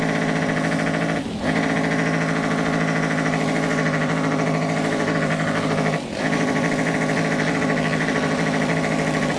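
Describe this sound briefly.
Motorcycles in a group ride, the nearest being the rider's own Tiger, revved over and over.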